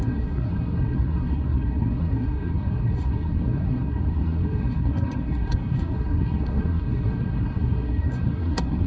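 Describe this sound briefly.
Steady low road and engine noise inside a car's cabin while driving at highway speed.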